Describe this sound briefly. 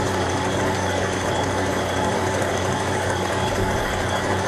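Electric stand mixer running steadily, its dough hook kneading pizza dough in a steel bowl: an even motor hum with the churning of the dough.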